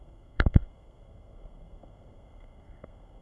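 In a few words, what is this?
clicks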